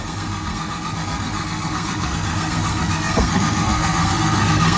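1960 Fiat Millecento's four-cylinder engine being started after its fuel system was primed. The sound grows steadily louder.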